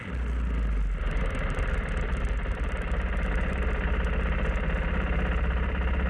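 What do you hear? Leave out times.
Dirt bike engine running as it is ridden along a trail.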